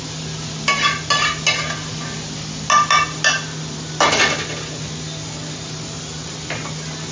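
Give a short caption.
Curry frying and sizzling in a pan on a gas range.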